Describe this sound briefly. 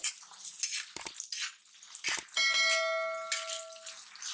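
Chopped onions and green chillies sizzling in oil on an iron tawa while a steel spatula scrapes and stirs them, being sautéed until soft.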